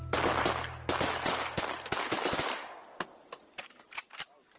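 A volley of shotgun fire from several hunters. Many shots crowd together over the first two and a half seconds, then a few scattered, quieter single shots follow.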